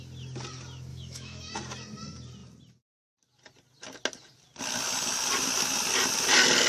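Power drill with a hole saw cutting through a plastic container: a few clicks, then a loud grinding cut lasting about two and a half seconds that fades out near the end.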